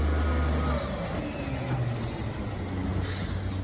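Mack rear-loader garbage truck's diesel engine running as the truck drives past close by: a steady low drone that turns rougher and noisier about a second in.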